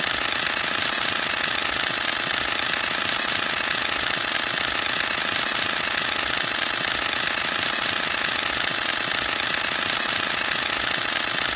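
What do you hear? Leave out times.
Canon EOS-1D X Mark II firing a continuous burst.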